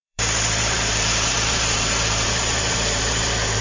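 Car engine idling steadily from about half a second in: a low, even hum with a hiss over it.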